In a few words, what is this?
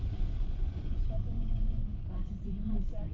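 bus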